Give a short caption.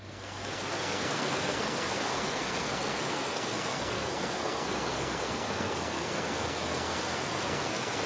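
Steady rush of falling and flowing water, from the Staubbach waterfall and a small rocky mountain stream.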